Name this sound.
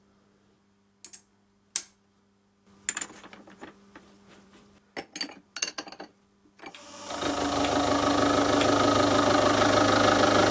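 milling machine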